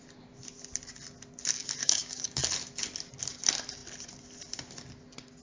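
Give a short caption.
A baseball-card pack's wrapper crinkling and tearing as the pack is opened, in several rustling bursts.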